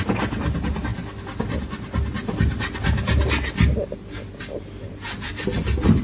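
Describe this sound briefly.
A bristle brush scrubbing and dabbing fairly dry black acrylic paint onto a stretched canvas, in quick, repeated, scratchy strokes.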